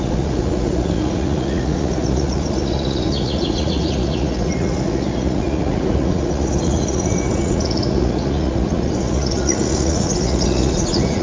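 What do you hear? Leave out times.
Outdoor morning ambience.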